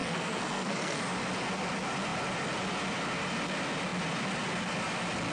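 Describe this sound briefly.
A steam-hauled train of passenger coaches rolling past at close range: a loud, steady roar of wheels on rail, mixed with the exhaust of the LMS Princess Coronation Class Pacific locomotive 6233 pulling away with its train.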